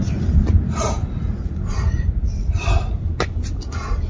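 Short, forceful breathy exhalations, about three of them, from people exerting themselves in overhead presses, with a few sharp clicks and a steady low rumble underneath.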